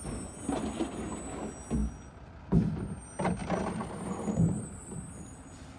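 A split-body rear-loader garbage truck runs at the curb while recycling bins are tipped and cardboard is thrown into its hopper: irregular clattering and rustling of recyclables landing, with sharp knocks, the loudest about two and a half seconds in.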